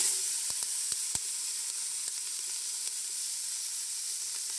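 Sliced onion and chopped green bell pepper sizzling in a hot stainless steel pot: the sizzle starts abruptly, with a few sharp pops in the first second and a half, then holds steady. The vegetables are being sautéed as the base for collard greens.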